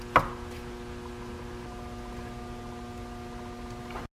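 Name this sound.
hand tools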